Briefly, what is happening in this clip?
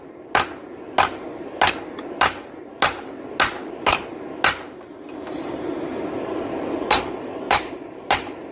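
Hand hammer striking steel flat bar on a small improvised anvil set in a wooden stump.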